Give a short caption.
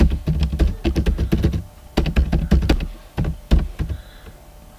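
Typing on a computer keyboard: quick runs of keystrokes separated by short pauses.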